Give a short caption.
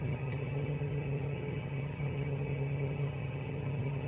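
Komatsu excavator's diesel engine and hydraulics working a clamshell grab, a steady low drone with a held mid-pitched whine.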